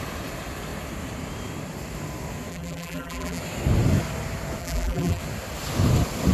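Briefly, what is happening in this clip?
Wind rushing over the microphone with waves washing onto the shore.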